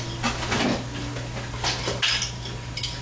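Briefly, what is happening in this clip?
Dishes and cutlery clinking now and then in a kitchen.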